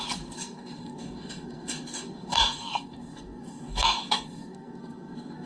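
Kitchen knife slicing strawberries on a plastic cutting board: a few scattered light taps of the blade hitting the board, with two louder knocks, one past the middle and one a second and a half later.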